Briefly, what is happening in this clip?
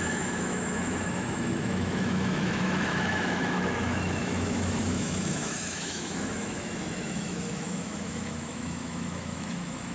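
A Class 221 Super Voyager diesel multiple unit pulling away, its diesel engines revving up in steps as it gathers speed.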